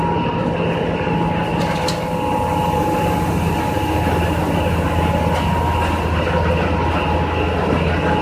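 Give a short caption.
Machinery of a water-soluble fertilizer production line running: a steady mechanical noise with a low hum and two higher steady whining tones, broken by a few sharp clicks.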